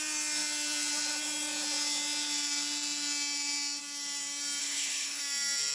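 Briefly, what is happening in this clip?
Ridgid 4-amp corded oscillating multi-tool cutting across a clamped wooden block.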